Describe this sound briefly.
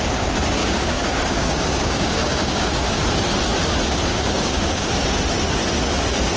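Steady rush of the Rhine Falls, heavy water pouring over rock.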